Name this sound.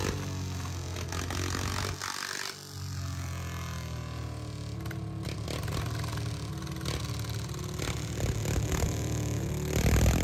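tractor engine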